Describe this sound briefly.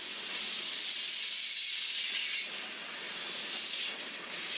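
Railroad cars rolling past on the rails, their steel wheels squealing in a continuous high-pitched screech and hiss that dips only briefly now and then.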